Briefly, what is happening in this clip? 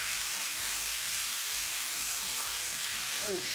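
Koottu curry of chickpeas, yam and coconut sizzling steadily in the pan while it is stirred to mix in the hot coconut-oil tempering.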